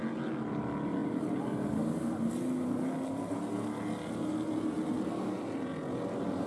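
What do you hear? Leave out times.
Stadium Super Truck V8 engines running hard as several race trucks drive the street circuit, their engine notes rising and falling repeatedly as the drivers accelerate and lift.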